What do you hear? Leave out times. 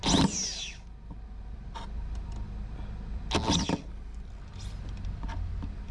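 Handheld Ryobi electric drill boring a pilot hole through the car's engine-bay panel.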